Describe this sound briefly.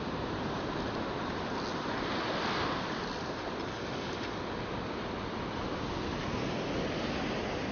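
Steady ocean surf washing onto the beach, with wind noise on the microphone.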